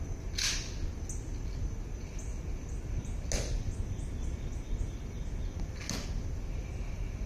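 Three sharp, crisp clicks a few seconds apart, carried across open ground from the Tomb Guard soldiers' drill during the ceremony, over a faint low outdoor rumble.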